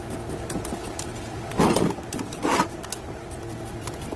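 Gritty potting gravel clicking and rattling against a metal spoon, tweezers and a ceramic pot as gravel is scooped and packed around a succulent, with many small clicks and two louder scraping rustles near the middle.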